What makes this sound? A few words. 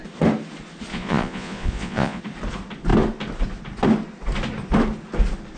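knocking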